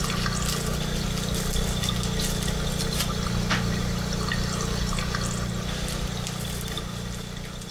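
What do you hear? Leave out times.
Bathwater trickling and splashing in a metal bathtub as a boy washes.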